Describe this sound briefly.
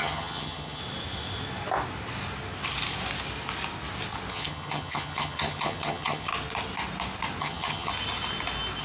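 A whisk beating liquid cake batter in a bowl.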